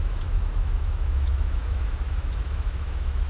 audresseles, meeresufer bei ebbe, vorbeifahrt fähre
morgens am meeresufer bei ebbe, möwen im aufflug, die dröhnende resonanz der vorbeifahrt der stündlich verkehrenden speed fähre
fieldrecordings international:
social ambiences, topographic fieldrecordings